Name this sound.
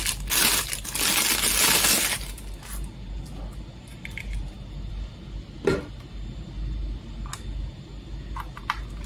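plastic bag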